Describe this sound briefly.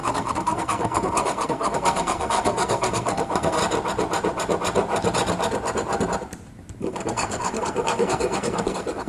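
A large coin scraping the latex coating off a scratch-off lottery ticket in long runs of rapid rasping strokes.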